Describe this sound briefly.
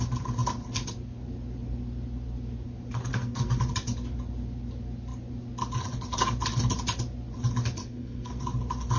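Typing on a computer keyboard.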